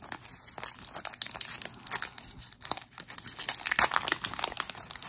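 Foil wrapper of a baseball card pack crinkling and tearing as it is peeled open by hand, with crackling that picks up about half a second in.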